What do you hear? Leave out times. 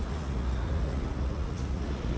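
Street ambience.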